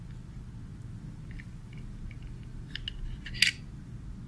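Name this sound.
plastic bag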